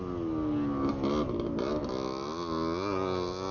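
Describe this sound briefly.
Motorcycle engines revving up and easing off over and over as the bikes accelerate and slow on a dirt track.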